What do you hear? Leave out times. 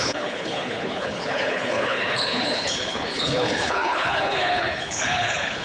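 A basketball bouncing on a gym's hardwood court during play.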